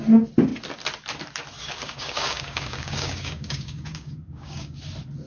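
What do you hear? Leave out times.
Clear plastic sheet protector crinkling and rustling as it is handled and a paper drawing is slid about inside it.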